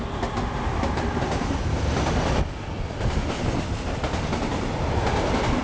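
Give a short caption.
Freight train of container and swap-body wagons passing at speed.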